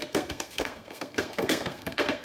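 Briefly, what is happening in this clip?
Hotpoint WMFUG 942 washing machine drum tumbling a wet load. Irregular clicks and knocks are mixed with swells of swishing water.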